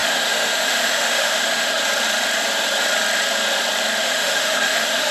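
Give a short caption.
Milling machine running, its large cutter machining a metal plate: a steady, loud whirring cut with a constant high tone, starting suddenly.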